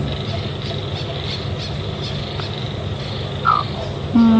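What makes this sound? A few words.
chicken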